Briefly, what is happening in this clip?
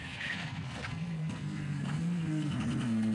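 Rally car engines at competition speed on a tarmac stage, the revs rising and falling over and over through gear changes and braking.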